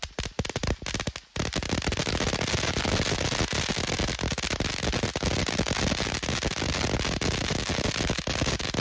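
Ground fountain firework going off with a crackling effect: separate sharp pops at first, then from about a second and a half in a dense, continuous crackle.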